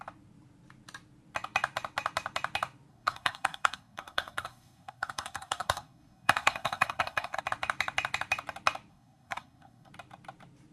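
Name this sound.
keyboard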